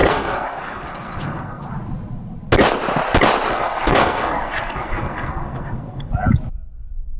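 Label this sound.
pistol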